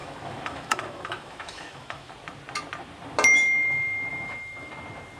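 Metal spoon scraping and tapping against an aluminium kadai and a steel plate as fried potato chunks are lifted out. About three seconds in, one sharp metal clink rings on as a single clear tone that fades over about two seconds.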